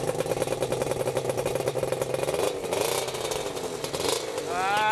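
Suzuki RG250's two-stroke parallel-twin engine running steadily.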